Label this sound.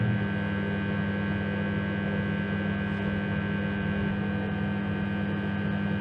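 microwave oven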